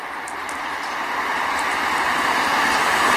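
An InterCity 125 High Speed Train approaching at speed, its diesel power car and wheel-on-rail noise growing steadily louder.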